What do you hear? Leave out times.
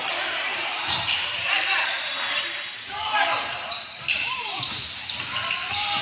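Indoor basketball game: a ball bouncing on a hardwood gym floor amid players' and onlookers' voices, echoing in a large hall, with a few short high squeaks.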